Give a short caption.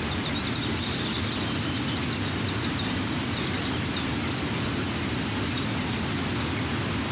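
A steady rushing hiss of outdoor noise, with faint, short high-pitched bird calls now and then over it.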